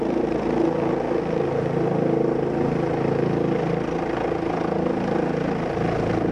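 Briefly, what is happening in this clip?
Helicopter engine and rotor noise heard from on board in flight.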